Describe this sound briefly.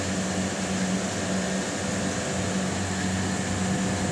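Carrier 30GT air-cooled chiller running: a steady low mechanical hum over an even hiss, unchanging throughout.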